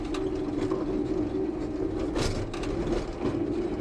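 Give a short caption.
Cat D6K crawler dozer's C6.6 diesel engine running steadily under load while ripping, heard from inside the cab, with constant clatter and rattling from the tracks and cab.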